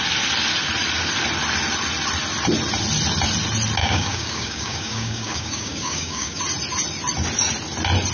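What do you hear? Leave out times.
Fat sizzling and frying in a stainless steel pot, with flour being cooked in it and stirred into a roux.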